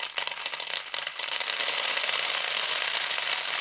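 6 mm plastic airsoft BBs pouring into an empty plastic water bottle. They start as a few separate clicks, then become a dense, steady rattling stream from about a second in.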